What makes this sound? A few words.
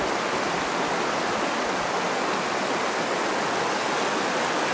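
river rapid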